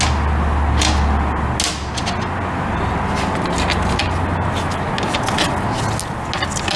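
Scattered sharp metallic clicks and taps as a bolt is worked loose and lifted out of a Toyota AB60E aluminium transmission valve body by hand and tool, over a steady low hum.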